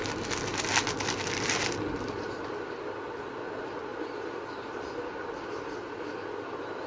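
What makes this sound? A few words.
handling noise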